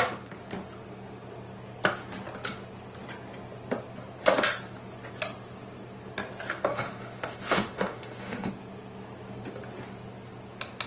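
Irregular clicks and clatters of hard plastic and metal, a hard drive being handled and pushed into a SATA docking station. Underneath is a steady low hum.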